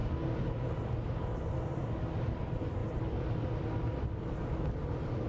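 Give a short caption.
Quad Mercury Racing 450R supercharged V8 outboards running hard at speed, a steady loud drone mixed with the rush of water from the hull and wake.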